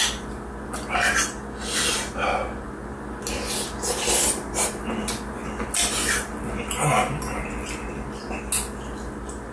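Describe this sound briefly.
Eating at close range: a metal spoon clinking and scraping against a ceramic rice bowl, with chewing and breathing, over a steady low hum. Several sharper clinks stand out.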